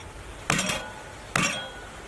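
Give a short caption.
Cleaver chopping into a cow's leg bone on a wooden chopping block.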